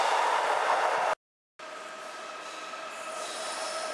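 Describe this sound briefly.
Container freight train hauled by a Class 90 electric locomotive passing at speed: a steady loud rumble of wagons on the rails, with faint high ringing tones.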